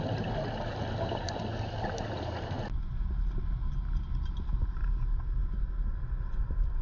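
Underwater hiss and crackle of scuba diving with scattered clicks, cut off abruptly about three seconds in by a steady low rumble of a dive boat's idling engine at the quay.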